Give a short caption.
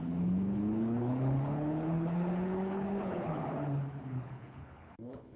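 Tuned four-cylinder hatchback engines, among them a Vauxhall Corsa VXR's 1.6 turbo, revved repeatedly in an underground car park: a run of short revs whose pitch rises and falls.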